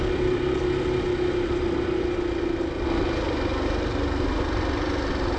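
Motorcycle engine running at a steady pitch while riding, with a heavy low rumble underneath.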